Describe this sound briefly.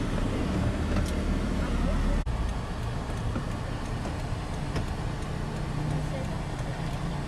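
Steady low engine and road rumble heard from a car driving through street traffic, with indistinct voices in the background.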